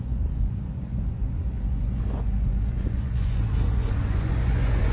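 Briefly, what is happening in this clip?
Engine rumble and road noise of a moving vehicle, heard from the car filming.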